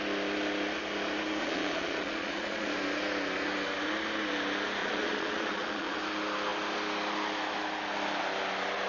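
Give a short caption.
John Deere super stock pulling tractor's turbocharged diesel engine running at full power under load as it drags the weight sled.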